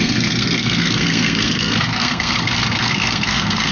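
Modified supercharged Camaro V8 running at a loud, steady idle with a choppy cam lope.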